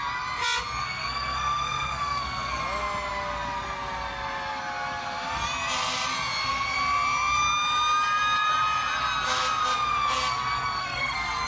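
Several fire truck sirens wailing at once, their rising and falling wails overlapping, over the low rumble of the trucks' engines. A short loud horn blast sounds about half a second in.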